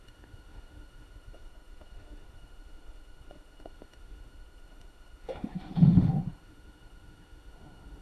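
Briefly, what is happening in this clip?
Underwater camera's muffled water noise as it moves through the sea, with a low rumble and scattered faint knocks.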